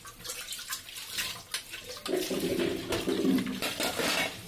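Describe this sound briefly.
Tap water running into a stainless steel kitchen sink as metal bowls are rinsed under it by hand, with splashing and occasional knocks of the bowls against the sink.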